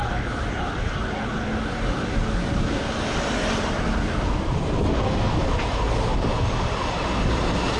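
Street traffic: the engines of motor vehicles running and passing close by, a continuous low rumble.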